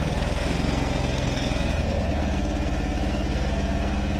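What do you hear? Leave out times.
John Deere 317 garden tractor's Kohler KT17 twin-cylinder engine running at idle just after starting on a newly fitted replacement carburetor. Its speed shifts and dips and recovers a few times as the carburetor and throttle are worked. It runs, but not at its best, and still needs fine-tuning.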